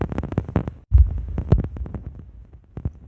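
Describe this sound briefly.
Irregular sharp clicks and taps of chalk drawing on a chalkboard-painted scooter deck, with a few low handling bumps.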